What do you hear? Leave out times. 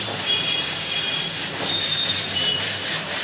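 A cloth rubbed back and forth across a chalkboard, wiping off chalk writing: a steady scrubbing sound.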